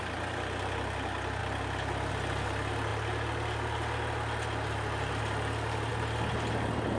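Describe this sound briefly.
Kubota L3608 tractor's three-cylinder diesel engine running steadily under load as its rear rotary tiller churns the soil.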